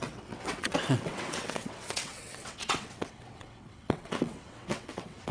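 Pocket beagle puppies scampering and scuffling about on carpet: scattered light taps, scuffs and clicks of small paws and play.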